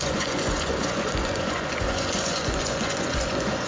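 Egg frying in hot fat in a frying pan: a steady sizzle, with a couple of light clicks as it is worked in the pan.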